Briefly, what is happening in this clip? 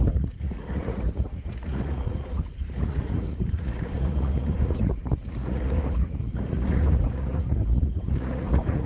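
Wind rushing over the microphone and tyre-on-dirt rumble from a mountain bike descending a singletrack trail. Short knocks and rattles come through throughout as the bike hits bumps, and the loudness rises and falls with speed.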